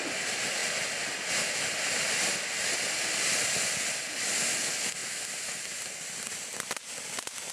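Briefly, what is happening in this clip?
Keller ground fountain firework going off.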